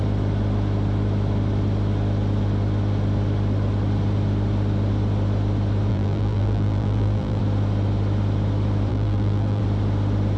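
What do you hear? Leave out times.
Stinson 108 light aircraft's piston engine and propeller running steadily in cruising flight, a loud, even, low-pitched drone.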